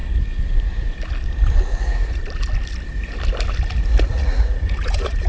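A hooked bass splashing at the surface beside a kayak as it is reeled in, with scattered clicks and knocks from the spinning reel and hull over a low rumble of water and wind. A faint steady high whine sits underneath.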